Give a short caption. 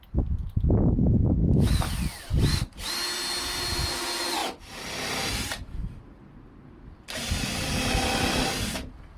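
Cordless drill running in short bursts, about seven in all, boring a row of holes through a pine strip.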